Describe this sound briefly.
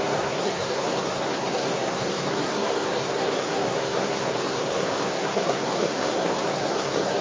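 Rushing water of a rocky mountain stream and its small falls: a steady, even roar of water over rocks, unchanging throughout.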